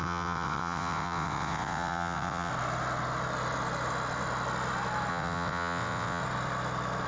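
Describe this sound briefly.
Two diesel tractor engines, a Mahindra Arjun and a New Holland, running hard under load as they pull against each other on a chain. The engine note dips and recovers several times as the load shifts.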